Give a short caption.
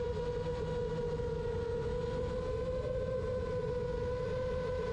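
FPV drone's brushless motors and propellers whining in flight, a steady whine that wavers slightly in pitch with throttle, over a low rushing noise.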